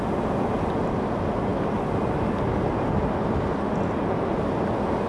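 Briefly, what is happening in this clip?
Wind blowing across the microphone: a steady rushing noise with a low rumble that does not let up.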